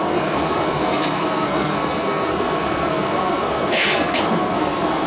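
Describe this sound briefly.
Inside a New Flyer XD60 articulated bus at a near standstill: a steady engine and air-conditioning drone with a held hum.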